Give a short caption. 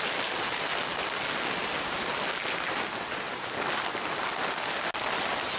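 Plastic camouflage tarp crinkling and rustling as a bedroll is rolled up tightly and bundled, with dry leaves crunching underneath.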